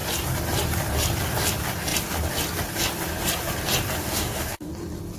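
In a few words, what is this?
spatula stirring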